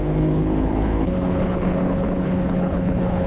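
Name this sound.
outboard motor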